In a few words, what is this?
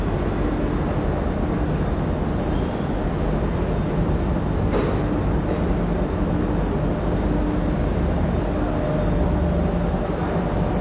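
train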